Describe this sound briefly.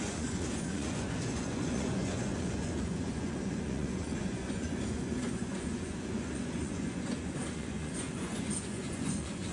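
Freight wagons rolling past at close range: the loud, steady rumble of steel wheels on the rails.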